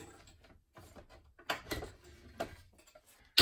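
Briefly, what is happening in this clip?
Wooden trim being pried off an old wooden light box with a small flat bar: irregular knocks, clatters and creaks of wood and brad nails giving way.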